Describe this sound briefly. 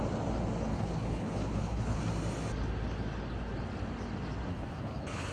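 Outdoor street ambience with vehicle traffic noise. Its level and character jump abruptly several times as the shots change.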